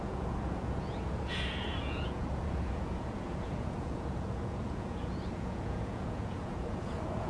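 Garden birds calling over a steady low background rumble: one louder, rough call a little under one and a half seconds in, and a few faint short chirps scattered through.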